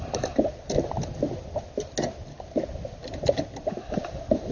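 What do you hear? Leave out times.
Irregular clicks, knocks and rustles of handling as long-handled pliers work a hook out of a catfish's mouth on a boat deck.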